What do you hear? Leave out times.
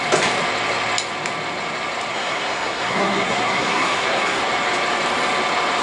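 Steady whirr of running background machinery.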